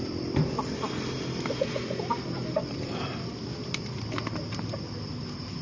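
Rhode Island Red and Black Australorp hens clucking in short, scattered notes, with a few sharp clicks in between.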